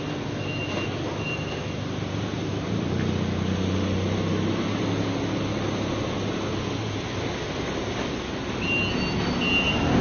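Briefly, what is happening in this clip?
Forklift engine running under load.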